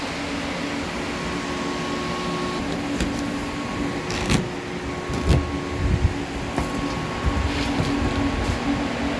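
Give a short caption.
Cooling fans of several running GPU mining rigs, a steady whirring hiss with a low hum.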